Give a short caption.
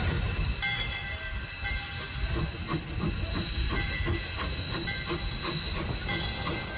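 Jeddo Coal Co. #85 saddle-tank steam locomotive working slowly on the move, its exhaust chuffing with steam hissing.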